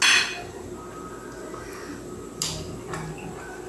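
A metal fork knocking against a ceramic dinner plate while cutting a piece of meatloaf: a sharp clink about a quarter second in, a second shorter clink past the middle, and a faint tap just after.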